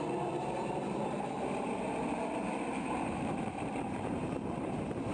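Formation of Yak-52 aerobatic planes flying over, their nine-cylinder radial engines making a steady drone.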